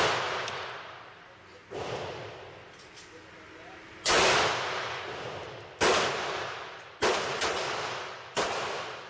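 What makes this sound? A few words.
gunshot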